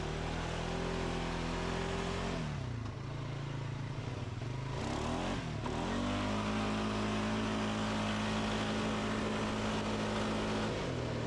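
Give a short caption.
Polaris Sportsman 570 ATV's 567cc single-cylinder four-stroke engine revving up and easing off again and again under throttle.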